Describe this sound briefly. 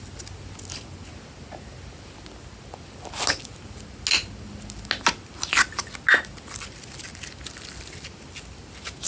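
Glossy slime being worked by hand, giving sharp sticky clicks and crackling pops in three short clusters with quiet gaps between them.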